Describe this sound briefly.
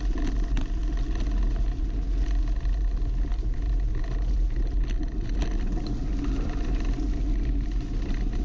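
Wind and ride rumble buffeting a bicycle-mounted action camera's microphone as the bike rolls over a rough dirt track.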